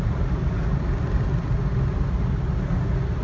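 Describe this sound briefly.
Steady low rumble of road and engine noise inside a moving car's cabin.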